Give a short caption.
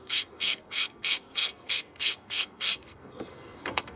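Ratchet wrench undoing an alternator mounting bolt.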